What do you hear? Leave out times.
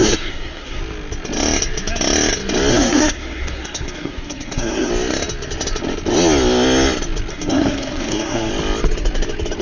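Small dirt bike engine revving up and down again and again while riding at low speed, its pitch rising and falling throughout. Occasional sharp thumps are mixed in.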